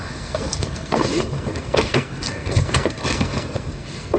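Cardboard packaging box being handled and opened by hand: a few short, scattered taps and scrapes of the box against the hands and desk.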